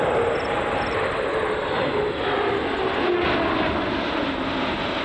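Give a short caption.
C-17 Globemaster III's four turbofan jet engines running loud as the transport flies past in a banking turn.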